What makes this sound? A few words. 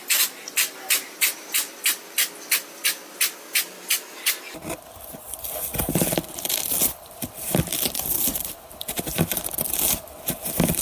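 cat chewing cardboard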